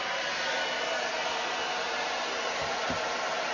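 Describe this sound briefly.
Hand-held hair dryer blowing steadily.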